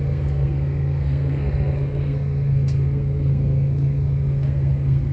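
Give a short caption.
A steady low hum, with faint scattered high chirps and clicks.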